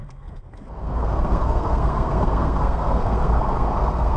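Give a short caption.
Dashcam recording from inside a moving car: a steady low rumble of engine and tyres on the road.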